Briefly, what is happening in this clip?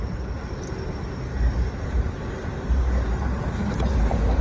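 Wind buffeting the microphone in gusts.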